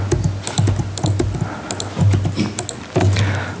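Typing on a computer keyboard: an irregular run of light key clicks, several a second.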